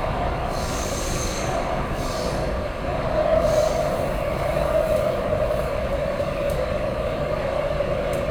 Taipei, Taiwan - Orange Line (Taipei Metro)
from Guting Station to Songjiang Nanjing station, Binaural recordings, Zoom H4n+ Soundman OKM II